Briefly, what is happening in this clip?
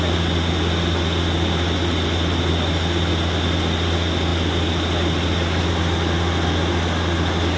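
Cabin sound of a De Havilland Canada Dash 8 Q400 turboprop in flight, heard from a window seat beside the propeller: the six-bladed propellers' steady low drone and hum over a constant rush of engine and airflow noise.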